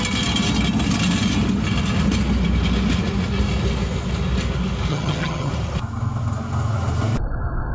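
Diesel train approaching along the track and coming close: a steady low engine rumble with wheel-on-rail noise. About three-quarters of the way through, the sound suddenly turns muffled as the treble drops away.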